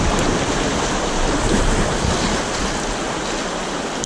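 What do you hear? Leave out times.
Loud, steady rush of river water.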